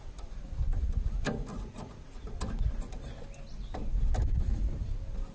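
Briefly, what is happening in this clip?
Irregular small clicks, taps and scrapes of a screwdriver and wire being worked into a terminal screw on a motor starter contactor, as the terminal is tightened onto the wire.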